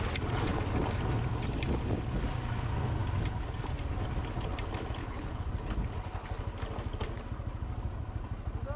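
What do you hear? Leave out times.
Motorcycle engine running at low speed on a rough gravel road, with the tyres crunching over loose stones and scattered small knocks from the rocks.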